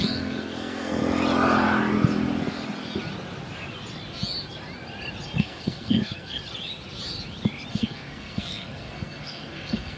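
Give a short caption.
Small birds chirping and twittering over outdoor rural ambience.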